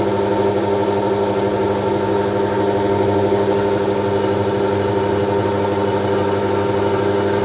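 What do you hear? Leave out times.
Bench drill press motor running steadily as a small bit is fed slowly into an aluminium heatsink, with a few short knocks.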